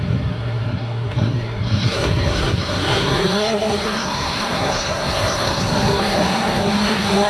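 DJI Phantom quadcopter's rotors spinning up for takeoff, their whine rising in pitch, then settling into a steady hover. The sound cuts off suddenly near the end.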